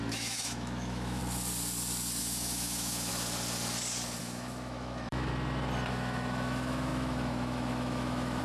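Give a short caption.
John Deere 755 compact tractor's diesel engine running steadily as its loader bucket pushes and scrapes river rock.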